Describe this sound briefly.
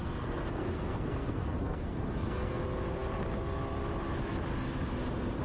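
Yamaha XJ550 motorcycle engine running through an Ikazuchi aftermarket muffler, its pitch rising and falling again and again as the throttle is worked.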